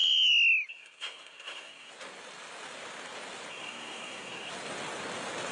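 A short high whistle-like tone, falling slightly in pitch, opens. Then come a few clicks and a steadily growing rushing flutter as a large flock of pigeons pours out of the transporter trucks and takes flight, wings beating.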